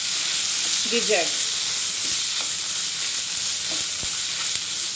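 Raw chicken gizzards and ground masala paste sizzling in hot oil in a nonstick pan while being stirred with a spatula, with a few light scrapes and taps of the spatula against the pan.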